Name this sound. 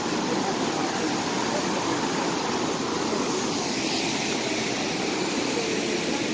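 waterfall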